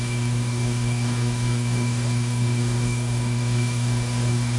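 Steady electrical hum with a fainter high whine above it, unchanging throughout: background hum on an old film soundtrack.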